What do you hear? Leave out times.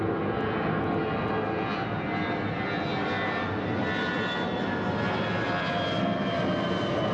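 Airbus A320 jet engines passing low overhead with the landing gear down, a whine that slides down in pitch over a steady roar.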